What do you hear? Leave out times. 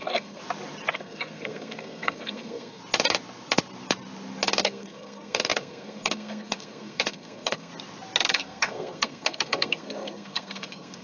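Bench chisel paring a tenon cheek by hand in straight-grained wood: faint, short, crisp cutting clicks and snaps as the blade slices off thin shavings.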